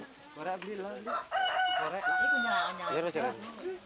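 A rooster crowing: one long call with a held note, starting about one and a half seconds in and lasting about a second and a half, over people talking.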